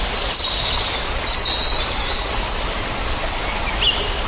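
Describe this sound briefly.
Small songbirds singing in quick, high-pitched twittering phrases, in two bouts with a few lower chirps between them, over a steady background hiss.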